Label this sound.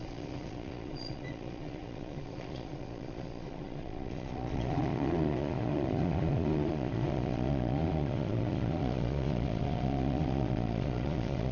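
bus engine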